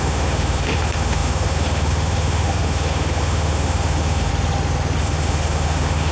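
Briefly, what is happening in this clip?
A steady high-pitched insect chorus over a low, even rumble, with a few faint clicks.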